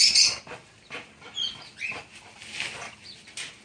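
A few faint, high-pitched bird chirps, one of them a short falling note about a second in, over scattered soft clicks.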